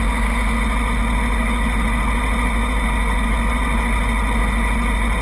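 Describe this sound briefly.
250-class sport motorcycle engines, the Kawasaki Ninja 250 class, idling steadily with no revving.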